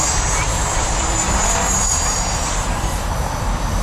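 Twister CP Gold electric RC helicopter's motor and rotor whine, a thin high-pitched tone that wavers slightly as it flies, over a low rumble.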